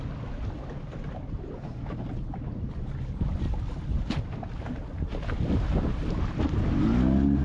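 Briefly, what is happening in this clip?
Open fishing boat at sea: wind buffeting the microphone over the wash of water and a steady low rumble.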